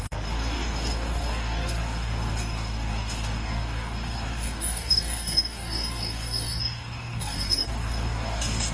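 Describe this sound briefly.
Heavy diesel engine of a bulldozer running steadily with a deep drone, its pitch and load easing and building; a thin high whine comes and goes over it.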